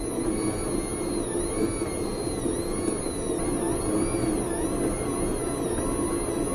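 Hobart commercial stand mixer kneading bread dough with its dough hook in a stainless steel bowl: a steady motor whir, with a whine that dips and rises about once a second.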